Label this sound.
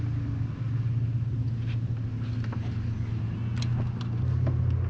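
boat motor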